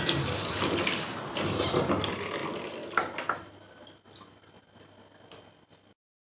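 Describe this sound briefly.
Tap water running and splashing into a pan of bean sprouts in a stainless-steel kitchen sink.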